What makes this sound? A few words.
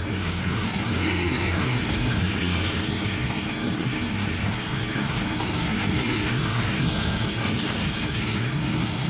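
vehicle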